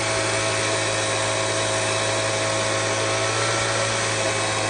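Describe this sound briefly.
The two-stroke engine of a backpack mist blower runs steadily at high speed, blasting fish-feed pellets out over a pond through its nozzle.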